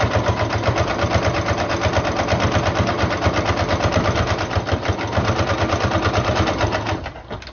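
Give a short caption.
Electric domestic sewing machine running at a steady speed.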